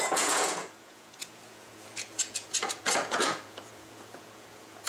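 Metal rapid action clamps clinking and clicking as they are handled and locked on a plywood router jig, with a few louder rustling handling noises. A steady low hum runs underneath.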